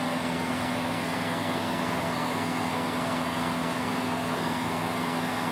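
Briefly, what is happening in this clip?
Cessna 150's four-cylinder Continental O-200 piston engine running steadily at power, heard as a loud, even drone inside the small aircraft's cabin.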